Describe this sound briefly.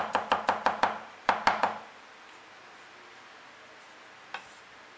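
Chinese cleaver slicing garlic cloves thin on a round wooden chopping block.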